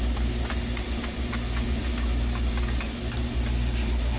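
Light, irregular ticks and clicks of a wire whisk and glass bowl against a nonstick frying pan as beaten eggs are poured in and whisked, over a steady low hum.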